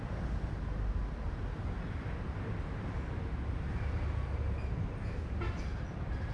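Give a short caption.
Street traffic: a steady low rumble of vehicles passing.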